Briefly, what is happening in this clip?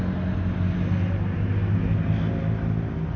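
Diesel locomotive hauling a passenger train, its engine running with a steady low drone as the train approaches.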